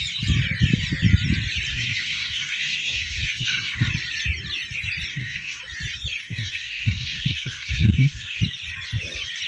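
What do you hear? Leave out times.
A dense chorus of many birds chirping and chattering over the fields.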